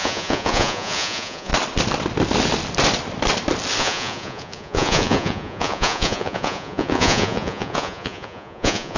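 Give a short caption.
Fireworks going off without pause: a dense, overlapping stream of bangs and crackles.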